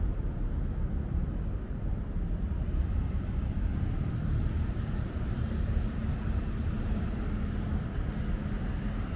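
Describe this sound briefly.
Steady city road traffic: engines and tyres of passing vehicles.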